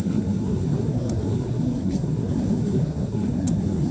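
Loud, steady low rumble of an airliner's engines and airflow heard inside the cabin during the landing.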